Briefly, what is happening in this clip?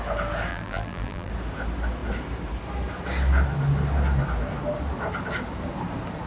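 The 1.1 stub nib of a Leonardo Momento Zero Grande fountain pen scratches faintly across paper as words are written, with small ticks as strokes start and end.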